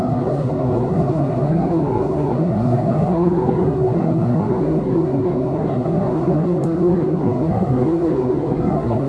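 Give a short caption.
Jet airliner cabin noise at a window seat during the descent: a steady engine roar with a constant droning tone from the engines.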